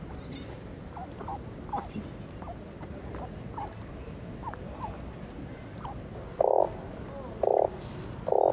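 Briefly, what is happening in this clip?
Pond ambience with faint scattered chirps over a low hiss.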